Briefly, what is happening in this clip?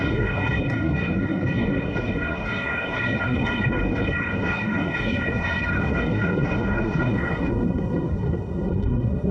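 Railroad grade-crossing warning bells ringing steadily while the last covered hopper cars of a freight train roll through the crossing with wheel and rail noise.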